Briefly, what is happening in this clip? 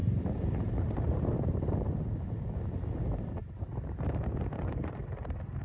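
Royal Enfield motorcycle riding at speed: the engine running under heavy wind buffeting on the microphone, swelling and easing in gusts.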